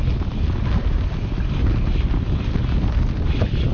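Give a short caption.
Wind buffeting the microphone: a steady, loud low rumble with no pitched tone in it.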